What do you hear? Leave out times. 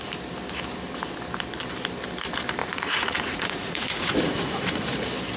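A sheet of origami paper being folded and creased by hand: crinkling and crisp crackles of stiff paper.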